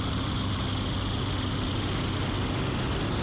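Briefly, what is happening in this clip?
Engine and pusher propeller of an Aeros weight-shift ultralight trike droning steadily in flight, with wind rushing over the microphone. The engine pitch sags and recovers slightly a few times.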